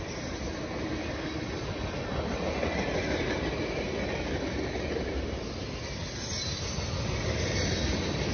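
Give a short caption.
Cars of a mixed freight train rolling past at close range: a steady rumble of steel wheels on the rails. Faint high wheel squeals come and go.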